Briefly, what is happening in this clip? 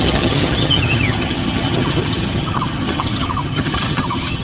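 A steady low motor rumble, with a few short bird chirps over it.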